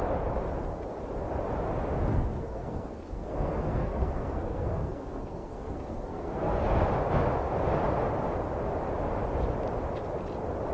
Meyrueis, France - Wind in fir
An isolated fir is suffering in a strong wind.
30 April 2016